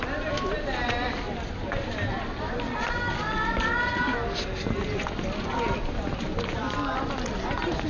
nikkō, tōshō-gu shrine, plateau
inside the shrine area on the first plateau - school classes taking group photographs - visitors talking and taking photographs of the location
international city scapes and topographic field recordings
20 August 2010